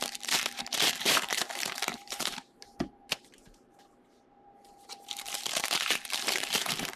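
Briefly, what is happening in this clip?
Plastic shrink-wrap and foil trading-card pack wrappers crinkling and tearing as a box of football cards is unwrapped and its packs handled and opened, in about six bursts with short pauses between.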